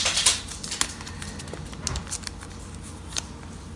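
Thin plastic card sleeve and top loader rustling and scraping as a sleeved trading card is handled and slid into the holder: a short louder rustle at the start, then faint scattered ticks and scrapes.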